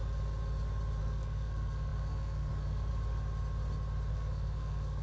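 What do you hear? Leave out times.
The 1999 GMC C6500 truck's 7.4L V8 gas engine idling steadily, with a thin constant whine over the low engine note.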